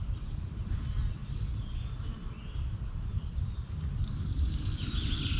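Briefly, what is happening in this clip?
Riverbank outdoor ambience: birds chirping and insects buzzing over a steady low rumble.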